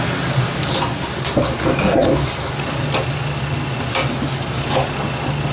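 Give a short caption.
Scattered light clicks and taps of small hand tools and steel leader wire being handled on a workbench, about eight in all and irregularly spaced.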